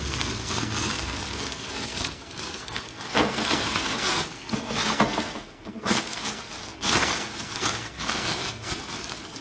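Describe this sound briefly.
Continuous irregular crackling and crunching handling noise, with frequent sharp clicks and knocks.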